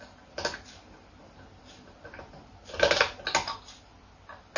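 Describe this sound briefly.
Tuning machines on an Epiphone Les Paul Junior headstock being turned by hand to slacken and unwind the strings: irregular small clicks and ticks from the tuners and loose string ends.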